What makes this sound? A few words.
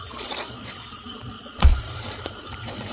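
wood chopping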